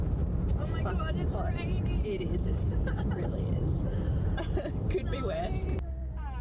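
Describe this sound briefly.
Steady low drone of road and engine noise inside a moving car's cabin.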